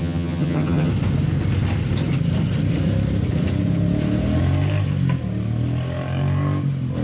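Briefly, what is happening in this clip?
A motor vehicle's engine running steadily at a low pitch while it travels along.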